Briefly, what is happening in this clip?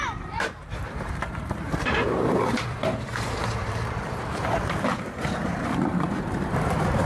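Skateboarding on concrete ledges: boards popping and landing with sharp clacks, trucks grinding along the ledge edges, and wheels rolling over paving in between.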